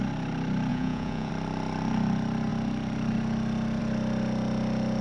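Electric pump running steadily with a constant hum and not shutting off even with its port sealed, the sign that its shut-off switch is bad.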